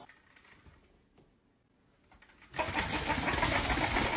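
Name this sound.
toy motor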